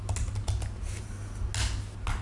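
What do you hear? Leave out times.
Typing on a computer keyboard: irregular single keystrokes.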